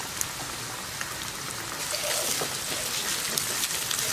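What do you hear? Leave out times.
Eggs frying in hot oil in a non-stick pan with cauliflower, a wooden spatula stirring and scrambling them with a few light ticks and scrapes.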